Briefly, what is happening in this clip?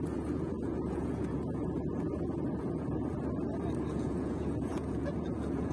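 Steady drone of an airliner cabin in flight: engine and airflow noise, deep and even throughout.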